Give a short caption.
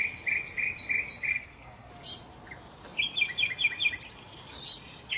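Sparrows chirping and chattering in short phrases of quick, repeated notes and trills, with brief pauses between them.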